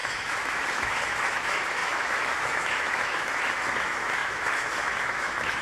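Audience applauding, a steady dense clapping from a large crowd, with one sharp clap close to the microphone at the very start.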